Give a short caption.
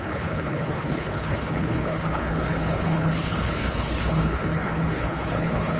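Concrete pump truck's diesel engine running steadily, a continuous low drone with a held hum.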